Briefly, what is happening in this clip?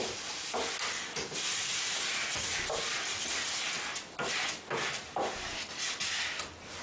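Vinyl wrap being rubbed down by hand onto a wooden cornhole board, through its application tape: a dry back-and-forth rubbing hiss that swells and fades, with scattered light knocks against the board.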